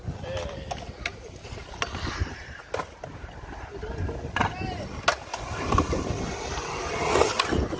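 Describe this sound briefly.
Urethane skateboard wheels rolling over concrete skatepark surfaces, the rolling noise swelling and easing as the rider carves. Sharp clacks of the board hitting the concrete come through it again and again.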